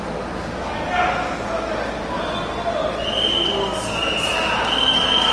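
Indistinct voices murmuring in a large hall, with a steady high-pitched tone setting in a little past halfway.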